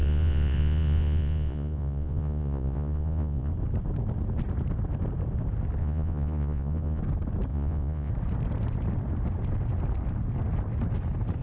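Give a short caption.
Toyota LandCruiser 76 Series four-wheel drive driving: a steady low engine hum mixed with rattles and road noise.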